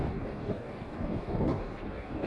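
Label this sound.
wind noise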